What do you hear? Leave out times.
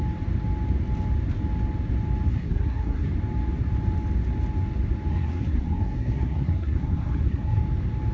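Boeing 787 cabin noise on approach: a steady low rumble of engines and airflow heard from a window seat, with a constant high hum on top.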